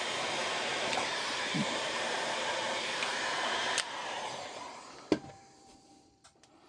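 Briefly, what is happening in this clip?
Electric heat gun blowing hot air to shrink heat-shrink tubing over a soldered cable joint.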